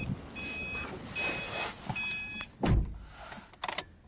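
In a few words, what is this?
car door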